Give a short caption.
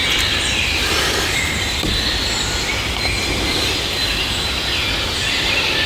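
Woodland birds singing in short whistled phrases over a steady outdoor background.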